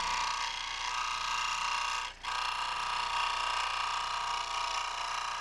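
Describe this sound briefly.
Dremel scroll saw cutting a carbon fiber sheet, its blade running steadily.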